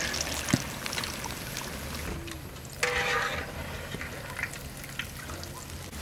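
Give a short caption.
Crackling sizzle of battered vegetable fritters deep-frying in a wok of hot oil.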